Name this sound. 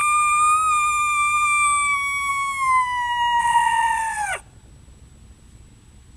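coyote call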